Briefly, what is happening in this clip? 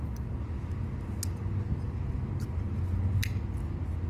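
A steady low rumble with about nine sharp, irregularly spaced clicks on top.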